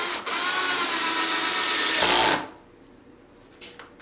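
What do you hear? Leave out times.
Black & Decker cordless drill-driver driving wood screws into 10 mm plywood in several separate runs, the motor whine rising and falling with the trigger.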